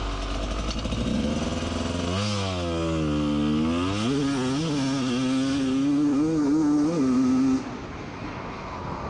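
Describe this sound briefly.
GasGas EC 250 two-stroke enduro engine ticking over.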